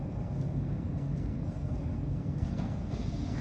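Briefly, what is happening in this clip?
City bus's engine and transmission running as the bus drives, heard from inside the passenger cabin: a steady low drone with a fainter whine above it and occasional rattles and clicks. The uploader says it doesn't sound right and suspects an engine or gearbox issue.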